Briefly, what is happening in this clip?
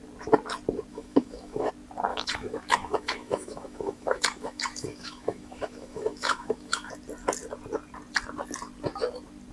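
Close-miked mukbang eating.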